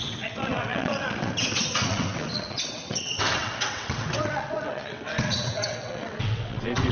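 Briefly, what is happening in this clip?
Basketball being dribbled on a hardwood gym floor, a run of irregular bounces, with people talking over it.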